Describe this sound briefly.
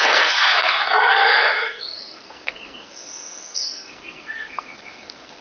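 Footsteps crunching through dry leaf litter on the forest floor.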